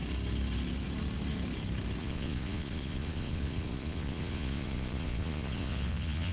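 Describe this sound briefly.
Quadcopter drone's propellers humming steadily.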